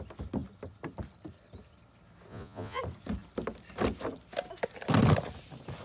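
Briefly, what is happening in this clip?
Goat hooves clattering and tapping on the hard plastic lid of a storage box, a run of short sharp knocks.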